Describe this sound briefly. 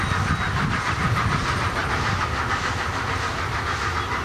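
FS class 741 steam locomotive 741.120, a Franco-Crosti 2-8-0, pulling its train of old coaches away: steam exhaust and hiss mixed with the wheels running on the rails, with a steady high ring throughout. The sound fades slowly as the train draws off.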